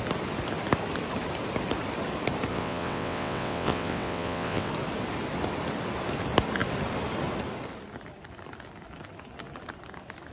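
Steady rushing of a flooded river, with sharp raindrop ticks on top. About seven and a half seconds in it gives way to a much quieter patter of light rain with scattered drop ticks.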